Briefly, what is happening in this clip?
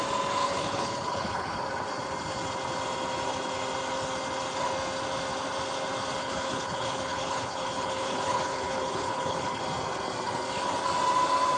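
Sur-Ron X electric dirt bike, freshly tuned and cleaned, whining steadily as it is ridden.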